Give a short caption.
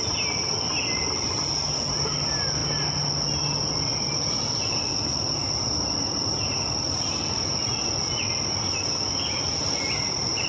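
Insects trill steadily at a high pitch throughout.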